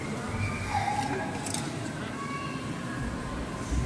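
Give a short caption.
Crowd murmuring and talking quietly inside a large church.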